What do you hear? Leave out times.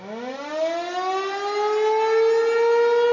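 American Signal T-128 mechanical outdoor warning siren sounding its curfew signal.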